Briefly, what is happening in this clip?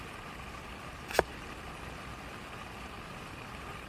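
Car driving along a road: steady engine and road noise.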